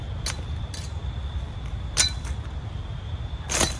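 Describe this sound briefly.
1920s Sears sickle swept through weed stems in short, sharp cutting swipes, about six in all, slicing the weeds without them being held.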